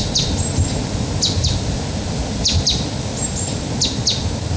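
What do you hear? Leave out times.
Small bird calling over and over.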